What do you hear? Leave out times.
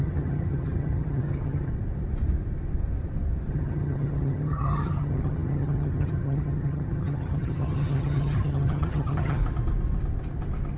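Steady low cabin rumble of an Airbus A330-300 taxiing, its Rolls-Royce Trent 700 engines at low taxi power with the landing gear rolling, heard from a window seat over the wing.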